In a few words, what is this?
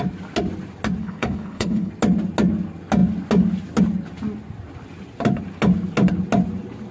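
hammer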